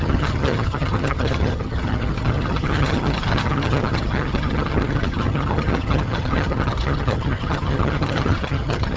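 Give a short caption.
Mountain bike riding fast down a rough dirt trail, heard from a camera on the rider: wind buffets the microphone over the hiss of the tyres, and the bike's chain and frame rattle over the bumps.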